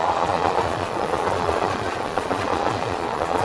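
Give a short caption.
Indian Railways express passenger coaches passing close by at speed: a loud, steady rumble with a rapid clatter of wheels on the rails.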